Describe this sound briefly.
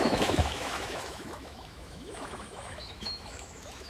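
Small birds chirping.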